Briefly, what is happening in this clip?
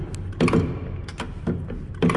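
Steady low hum of the Hardinge DSM-59 lathe's coolant pump running.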